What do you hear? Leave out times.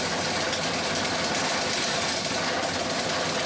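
Small homemade single-cylinder air-cooled gas engine running steadily. Its carburetor's idle mixture is being dialed in.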